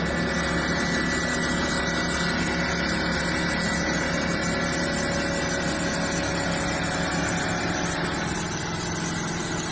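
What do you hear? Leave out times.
Wanlong WLCNC-500 bridge saw cutting granite with its water-cooled diamond blade: a steady motor hum under a hissing, grinding cut.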